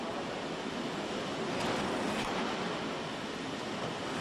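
Car assembly-line hall noise: a steady hiss of machinery and air, swelling a little about two seconds in, with a few sharp tool clicks, the loudest about halfway through.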